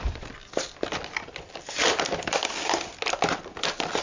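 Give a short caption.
Plastic blister pack and its cardboard backing crinkling and tearing as the package is ripped open by hand.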